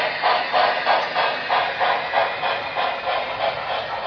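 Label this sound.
model steam locomotive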